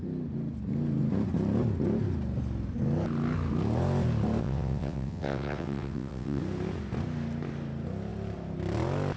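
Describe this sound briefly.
Sport ATV engines revving hard as quads race along a dirt trail, the engine pitch rising and falling with the throttle as they pass one after another.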